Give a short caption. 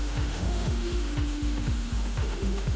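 Marinated chicken pieces sizzling in hot oil with onion and garlic in a stainless steel pot, stirred with a wooden spatula that knocks against the pot now and then.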